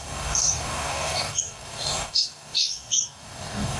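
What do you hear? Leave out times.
Rainbow lorikeets and galahs calling, many short high chirps scattered throughout. Under them come a few soft clicks and knocks as the bed and print head of a small 3D printer are pushed by hand.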